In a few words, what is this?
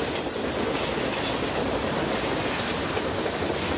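freight train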